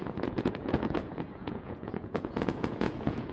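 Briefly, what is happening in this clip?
Fireworks display: a dense, unbroken run of bangs and crackles as many shells burst one after another.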